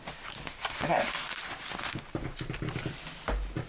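Clear plastic cover film on a diamond painting canvas crinkling and crackling as hands flatten and smooth the canvas on a tabletop, with a dull thump near the end.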